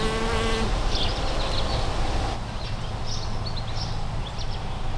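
A bee buzzing close by, a steady hum that breaks off about a second in, over a low steady rumble, with a few short high chirps from birds.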